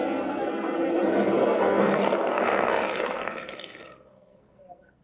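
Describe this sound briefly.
A helicopter taking off and flying away.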